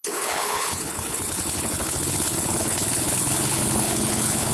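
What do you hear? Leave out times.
A few short hissing bursts of aerosol starting fluid.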